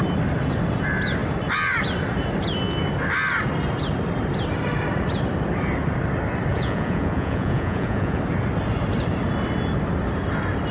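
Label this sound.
crow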